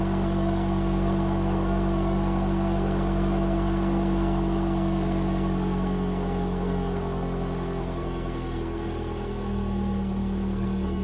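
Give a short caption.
Toyota Voxy 80 G's 2.0-litre four-cylinder catching on a cold start and idling high and steady through its factory sport exhaust with a sound-tuned sub-muffler, a high-pitched note from the tailpipes.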